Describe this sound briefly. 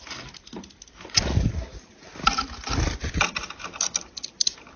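Varied tit at a plastic bowl of sunflower seeds: irregular clicking, rattling and scrabbling of seeds and claws as it picks through the seeds, with several soft low thumps.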